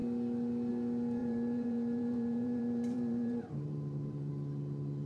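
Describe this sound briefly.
Liebherr mobile crane's engine running steadily under load as it swings the suspended bridge.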